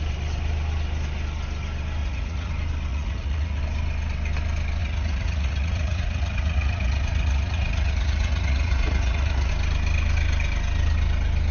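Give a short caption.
The 2F inline-six engine of a 1977 Toyota FJ40 Land Cruiser idling steadily.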